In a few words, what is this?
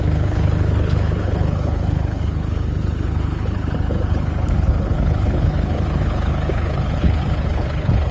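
forklift engine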